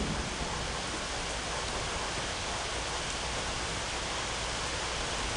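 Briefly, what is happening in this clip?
Thunder rumbling over steady rain.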